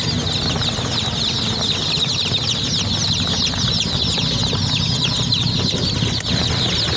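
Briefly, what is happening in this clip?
Many Sonali chicks peeping all together, a dense, unbroken chorus of high, short, falling cheeps.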